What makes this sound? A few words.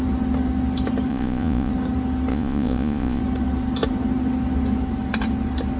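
cricket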